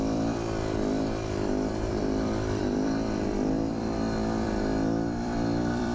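Kawasaki Z125 Pro's single-cylinder engine running hard under throttle during a wheelie, its pitch rising and falling slightly as the throttle is worked.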